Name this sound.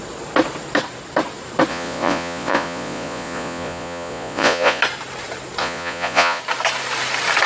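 chopping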